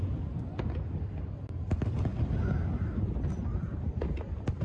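Aerial fireworks shells bursting in a dense barrage: repeated sharp bangs over a continuous low rumble, with several bangs coming close together near the end.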